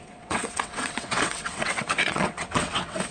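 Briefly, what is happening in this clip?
Packaging being opened by hand: a few light clicks.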